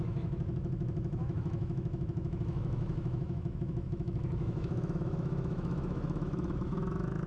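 Motorcycle engine running steadily at low revs, heard close, with an even pulsing note.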